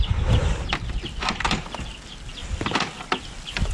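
Wooden nest-box door on a chicken coop being unlatched and swung down open: a few sharp clicks and knocks of the metal latch and the wooden panel, over a low rumble of handling.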